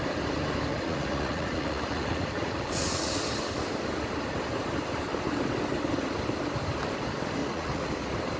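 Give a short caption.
Steady running noise of a train beside the platform.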